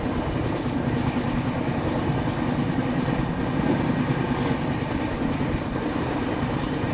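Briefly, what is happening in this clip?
Passenger train running at speed, heard from on board: a steady rumble of the coach's wheels on the track.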